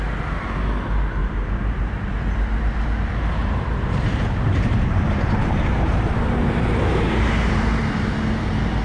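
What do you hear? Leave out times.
Road traffic: a diesel city bus's engine pulling away and fading, with cars and a light truck passing at intervals.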